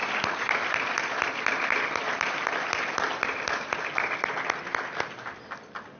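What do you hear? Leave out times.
Audience applause.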